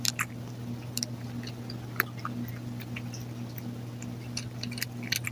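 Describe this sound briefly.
A cat chewing dry kibble: quiet, irregular crunches and clicks, coming in short runs. A faint steady low hum runs underneath.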